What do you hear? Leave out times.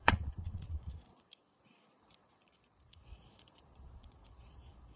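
Scattered clinks and knocks of kitchen utensils and a glass bowl being handled on a wooden table.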